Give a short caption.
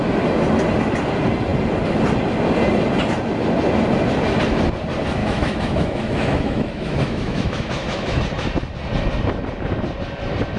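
Freight train of tank cars rolling past: a steady rumble of wheels on rail, with repeated clickety-clack as the wheels cross rail joints.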